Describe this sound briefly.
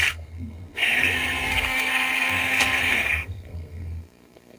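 Small electric drive motors of a VEXplorer robot whirring: a couple of short whirs.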